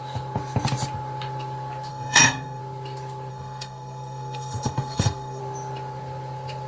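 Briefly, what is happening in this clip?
Raw chicken pieces being handled and moved from a plastic bowl into a glass baking dish.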